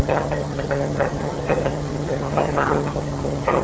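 Steady low hum with scattered irregular clicks and ticks.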